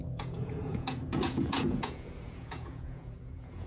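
Wooden bedside-table drawer being handled: its metal pull clicks and the drawer knocks as it is moved, a string of sharp clicks with a louder cluster about one and a half to two seconds in.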